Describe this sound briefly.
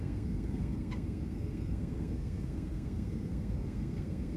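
Steady cabin noise inside a Boeing 737-800 in flight: an even, low rumble of airflow and its CFM56 engines, heard from a window seat.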